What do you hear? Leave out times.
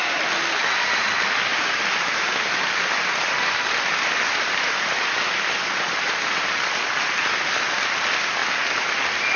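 Audience applauding, starting suddenly and holding steady.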